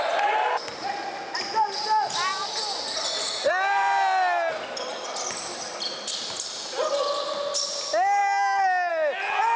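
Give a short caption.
Live basketball game sound on a hardwood court: sneakers squeaking in short rising-and-falling chirps.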